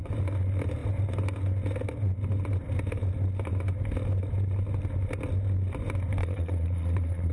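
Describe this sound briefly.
Steady low rumble of wind and road vibration on a seat-post-mounted GoPro Hero 2 in its housing as the bicycle rolls along a paved path.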